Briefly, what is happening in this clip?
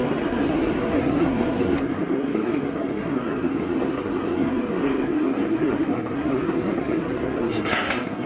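A heavy truck's engine idling steadily.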